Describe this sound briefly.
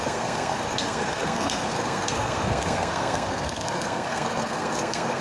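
Butane torch flame hissing steadily on a burning plastic bottle, with scattered faint crackles.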